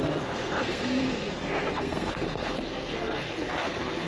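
Indistinct chatter of passers-by over a steady street hum, with a couple of sharp clicks about two and a half seconds in and a short hiss near the end.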